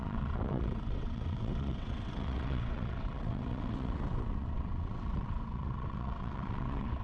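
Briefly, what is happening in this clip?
Small Mercury outboard motor running steadily, driving an inflatable dinghy under way, with wind and water noise.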